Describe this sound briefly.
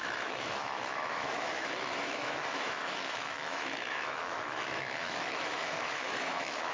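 Several motocross bikes' engines running hard around a dirt track, blending into a dense, steady buzzing drone.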